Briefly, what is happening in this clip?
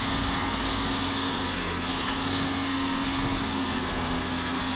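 Caterpillar 330B hydraulic excavator's diesel engine running steadily as the machine works, its pitch dipping slightly and coming back, with scattered faint clicks and squeaks.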